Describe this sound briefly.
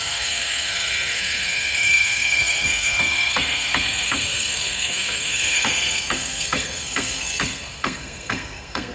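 A steady hiss.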